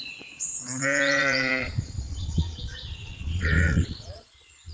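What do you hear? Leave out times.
Sheep and goats bleating: about five separate wavering calls.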